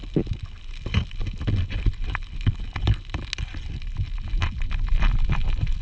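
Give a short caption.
Underwater sound on a diver's camera: a low water rumble with scattered sharp clicks and knocks.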